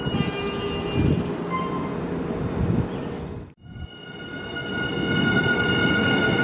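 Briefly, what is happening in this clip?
Nankai electric commuter train pulling into a station platform: wheels rumbling on the rails while the traction motors whine down in pitch as it brakes.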